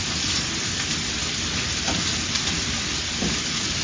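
Sliced sausage and shrimp frying in a skillet on a gas burner: a steady sizzle with occasional small pops.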